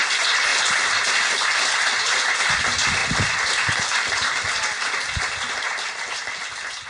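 Audience applause: dense clapping that fades gradually toward the end.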